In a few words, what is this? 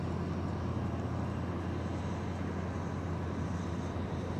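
engine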